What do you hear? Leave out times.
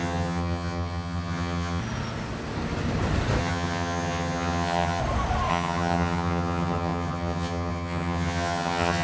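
Film sound mix of car engines running hard at high speed, revs rising and falling, over heavy road and wind noise, with scattered sharp knocks.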